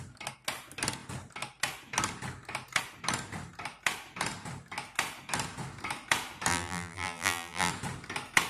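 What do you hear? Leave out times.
Strapping wire buckle machine running.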